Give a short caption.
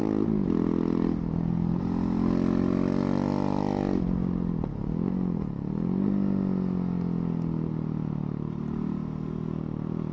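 KTM 690 Duke's single-cylinder engine under way, revving up and dropping back again and again as the throttle is opened and closed through the gears.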